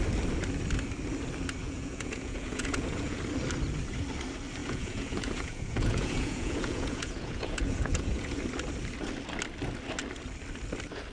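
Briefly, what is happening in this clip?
Mountain bike riding down a dirt singletrack: tyres rolling over dirt and rocks, with wind on the microphone.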